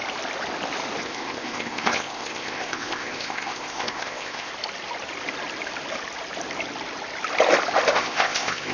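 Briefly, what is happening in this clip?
Small forest stream trickling steadily.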